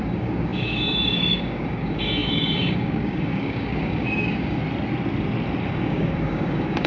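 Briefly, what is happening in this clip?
Steady road-traffic noise in the background.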